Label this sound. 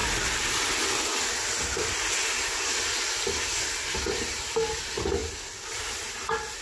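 frying food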